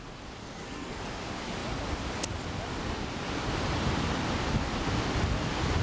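Ocean surf breaking and washing in, a steady rushing noise that grows louder over the first few seconds.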